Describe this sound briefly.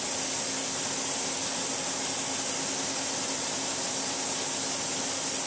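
Niigata HN-80C CNC horizontal machining center running without cutting: a steady machine hum with several held tones under an even hiss.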